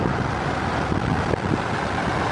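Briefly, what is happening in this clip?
Wind and road noise from a vehicle moving at speed.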